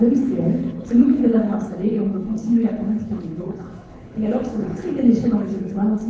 Centre, Ottignies-Louvain-la-Neuve, Belgique - Cactus Awakens
Students trade union presents their programm with a view to the future elections.
Ottignies-Louvain-la-Neuve, Belgium, 11 March 2016, ~14:00